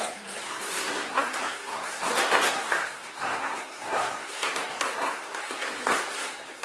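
Two American Bulldog puppies play-fighting, with dog vocalising and irregular scuffling noises throughout.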